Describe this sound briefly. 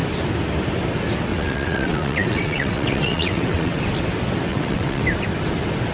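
Waterfall rushing steadily.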